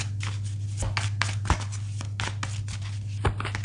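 A deck of fortune-telling cards being shuffled by hand: a fast, irregular run of crisp card clicks and flutters, over a steady low hum.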